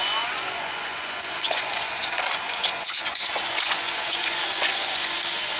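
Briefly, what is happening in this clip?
Irregular sharp plastic clicks and snaps as mechanical keyboard switches and keycaps are pressed into place, coming in clusters, with a faint steady hum underneath.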